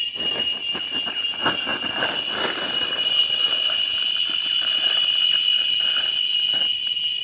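Cicadas in chorus: a steady, high-pitched drone that swells through the middle, with scattered faint clicks.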